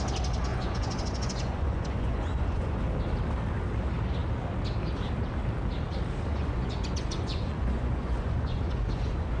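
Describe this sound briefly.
Outdoor background of a steady low rumble with faint voices, broken several times by spells of rapid, high bird chirping.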